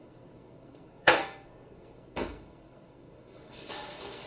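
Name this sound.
faucet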